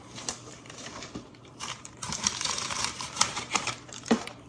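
Snack packaging being handled: foil and plastic crinkling and rustling, with small clicks and one sharper click near the end.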